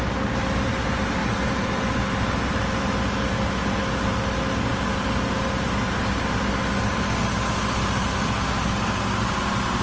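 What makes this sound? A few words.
diesel generator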